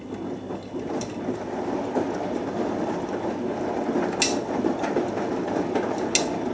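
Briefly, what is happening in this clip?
Beko Excellence WMB81445L front-loading washing machine tumbling a wet load of laundry in its drum on a 40°C cotton wash, with several sharp clicks over the steady tumbling noise.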